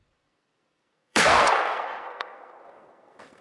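A shotgun fired once, a sharp report that rolls away over about a second and a half. Near the end come footsteps crunching in snow.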